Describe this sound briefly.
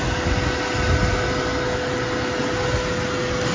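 Vacuum running steadily with its hose sucking up dirt and rotted wood debris from a boat's deck compartment, with a steady hum through most of it and a few faint ticks of debris.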